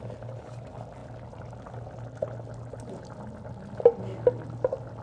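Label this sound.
food being added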